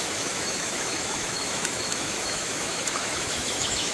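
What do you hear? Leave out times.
Forest stream running steadily over rocks while wild birds call.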